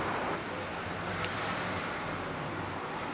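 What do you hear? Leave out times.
Steady outdoor road-traffic noise: a constant even rush with a low hum beneath it.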